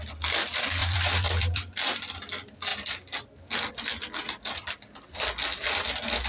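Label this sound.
plastic packaging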